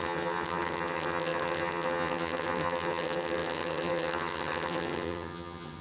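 A small motor running with a steady whine over a rushing-air noise, starting abruptly and winding down with falling pitch about five seconds in.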